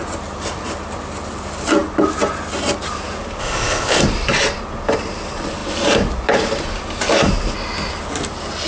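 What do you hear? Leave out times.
Putty knife scraping along the wooden glass rebate of an old window sash as glazing putty is spread into it, in a series of short, irregular strokes.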